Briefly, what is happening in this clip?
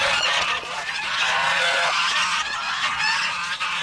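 A flock of domestic geese honking loudly and continuously at close range, many calls overlapping with no pause.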